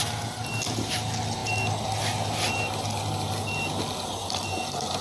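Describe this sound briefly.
Small electric gear motors of radio-controlled construction models whining as they work: first a tracked RC bulldozer pushing dirt.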